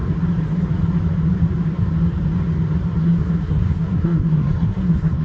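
Steady low rumble and hum of a car travelling at motorway speed: engine and tyre noise, unchanging throughout.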